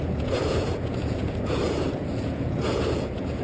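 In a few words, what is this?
breathing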